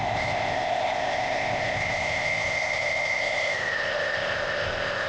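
Yizhan Tarantula X6 quadcopter's electric motors and propellers whining steadily in flight, picked up close by the camera on the airframe, with a rushing hiss underneath. The pitch sags slightly about three and a half seconds in.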